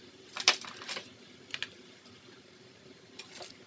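Small hard plastic clicks and taps from parts being handled and fitted onto a Tamiya RC car kit's plastic chassis. Four or five short, sharp clicks come irregularly, the loudest about a second in.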